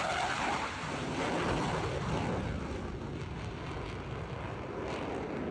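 Boeing F/A-18 Super Hornet jet making a low pass and pulling up into a climb: loud twin-engine jet noise that peaks about one and a half seconds in, then fades slowly as the jet climbs away.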